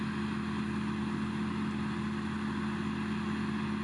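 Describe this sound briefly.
Claas combine harvester running steadily with tractors nearby: a constant engine and machinery hum with a strong low tone.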